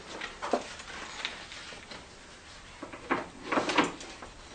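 A soft Gas Bag fuel bladder and its straps being handled and fitted onto a motorcycle's metal pannier rack: scattered rustles and small clicks, busiest between about three and four seconds in.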